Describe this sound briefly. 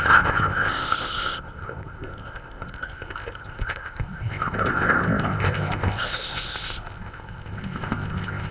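Scuba regulator breathing heard underwater.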